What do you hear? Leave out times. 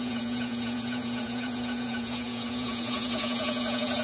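Lathe-mill turning ABS plastic pipe, the tool cutting off long stringy shavings: a steady motor hum under a loud hissing cut.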